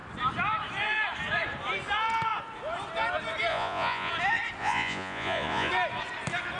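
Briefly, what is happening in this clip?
Footballers' voices shouting calls across the pitch, several at once and overlapping, with a couple of dull thuds of the ball being kicked.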